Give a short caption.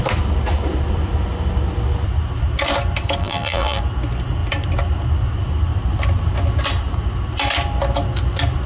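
Irregular metallic clicks and clinks of a socket and breaker bar working on a car wheel's lug nuts as they are cracked loose.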